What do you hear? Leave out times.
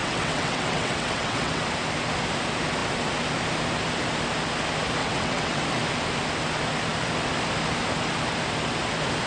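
Aircraft cabin noise in flight: a steady rushing of airflow and engines, with a faint low steady hum beneath it.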